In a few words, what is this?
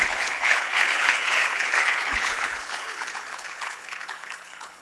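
applause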